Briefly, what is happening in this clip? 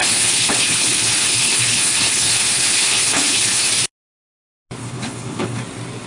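Sliced chicken and bell peppers sizzling in a hot frying pan with a steady hiss, a wooden spatula ticking and scraping against the pan as they are stirred. The sound comes in two long stretches separated by brief silent cuts.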